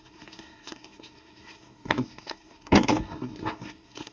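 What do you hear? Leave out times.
Trading-card pack wrappers being torn open and crinkled, with cards slid and shuffled by hand, in several bursts of rustling with short quiet gaps between them.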